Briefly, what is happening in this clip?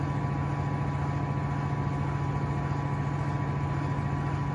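Electrolux Turbo Acqua Jet direct-drive top-loading washing machine spinning at full speed in its spin cycle: a steady hum with a constant whine over it.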